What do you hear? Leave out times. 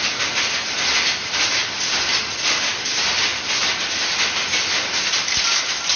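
Power loom running at speed: a loud, steady, rapid mechanical clatter of the loom's repeated weaving strokes.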